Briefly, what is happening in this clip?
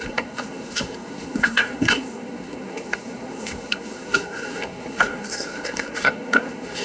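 Flat-blade screwdriver scraping and clicking against a metal engine mount bracket as the old rubber bushing is pried out.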